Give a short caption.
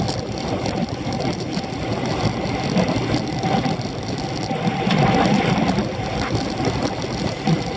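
Scott Foil road racing bike with a Dura-Ace drivetrain running at race speed, its chain, hubs and tyres making a steady mechanical whirr, picked up through a handlebar-mounted camera.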